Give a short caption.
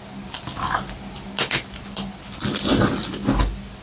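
Dry, crunchy soap being cut: a run of crisp cracks and crackles.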